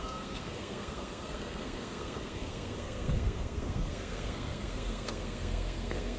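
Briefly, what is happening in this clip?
Steady rush of water pouring over a spillway.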